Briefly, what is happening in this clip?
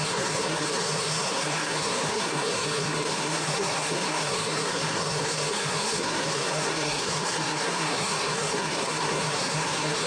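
Electric stand mixer running steadily at high speed, a constant motor whine with a few fixed hum tones, whipping fruit purée with egg white for marshmallow.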